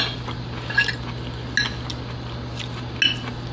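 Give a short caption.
Metal fork clinking and scraping against a ceramic dinner plate, with about four sharp clinks spread out and smaller taps between, and quiet chewing of food.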